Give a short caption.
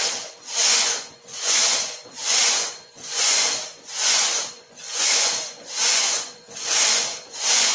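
Hand-operated flatbed knitting machine: the carriage is pushed back and forth across the metal needle bed, knitting one row per pass.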